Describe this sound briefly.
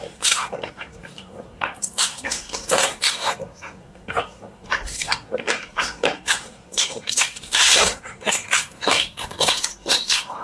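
Close-miked eating: a mouth chewing handfuls of rice and curry, with rapid, irregular wet smacks, clicks and crunches.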